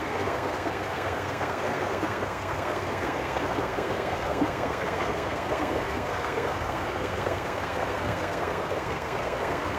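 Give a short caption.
Shallow trout stream rushing and splashing over rocks in a riffle, a steady, even burble of running water.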